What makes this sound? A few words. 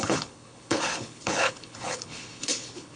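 spatula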